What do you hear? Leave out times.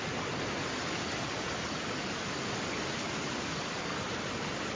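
Steady rushing of water from a small cascading waterfall and the creek below it.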